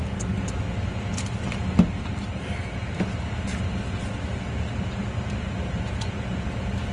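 Scattered small metal clicks and taps as a stuck pin is worked out of the neutral safety switch linkage on a Zamboni 546 ice resurfacer, the sharpest about one and a half seconds in. Under them runs a steady low mechanical hum.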